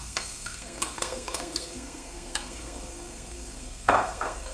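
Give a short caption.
Kitchen tap running steadily into a sink of water.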